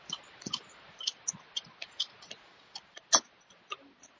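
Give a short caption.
Typing on a smartphone's on-screen keyboard.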